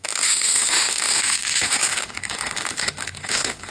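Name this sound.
foil bag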